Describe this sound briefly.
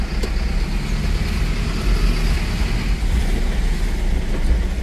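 Motor vehicle driving: a steady low engine and road rumble with tyre noise.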